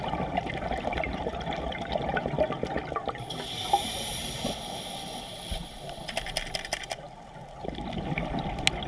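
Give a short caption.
Scuba diver breathing through a regulator underwater: a short hiss of each inhale.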